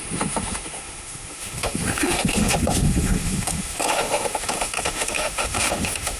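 Irregular knocks, clicks and scrapes as a mud crab is put down on a wooden boat's floorboards and pinned there with a plastic bottle. They start about one and a half seconds in and are sharpest around the middle and near the end.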